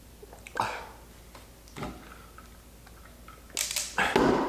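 Paper rustling and crackling as a spiral notebook is handled, loudest for about a second near the end, after a couple of short soft noises.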